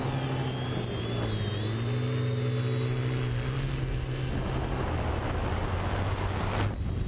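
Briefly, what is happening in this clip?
TBS Discovery Pro quadcopter's brushless motors and propellers buzzing in flight, heard from the onboard camera, the pitch wavering up and down with throttle changes over a steady rush of propeller wash.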